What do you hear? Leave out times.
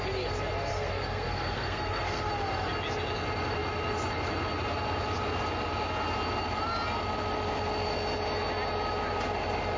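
Irish Rail class 071 diesel-electric locomotive, an EMD two-stroke V12, running slowly past at close range: a deep, steady engine rumble with a constant high whine on top.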